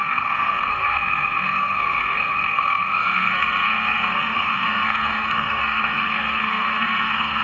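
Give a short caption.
Model boat's motor and 3D-printed jet drive running, heard close up from on board, a steady whine whose pitch steps up or down several times.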